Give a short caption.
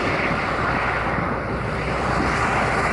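Distant Boeing 737-800 with CFM56 jet engines running as it rolls along the runway, mixed with wind buffeting the microphone. The combined noise swells and eases several times.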